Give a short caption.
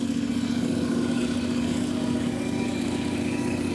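Large-scale RC model of a PzH 2000 self-propelled howitzer driving.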